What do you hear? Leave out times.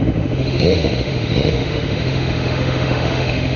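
Sport motorcycle engine idling steadily, with two spells of quick repeated throttle blips, each rev rising and dropping straight back to idle.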